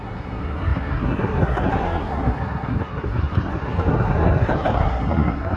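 Wind gusting on the microphone over a steady background rumble of engines from traffic and heavy construction machinery.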